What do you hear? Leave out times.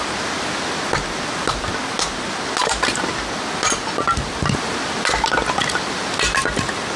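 Kindling being split by batoning: a wooden baton striking the spine of a large knife driven into sticks on a wooden chopping stump.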